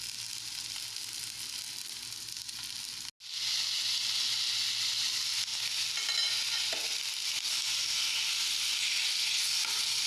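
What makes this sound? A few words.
frying food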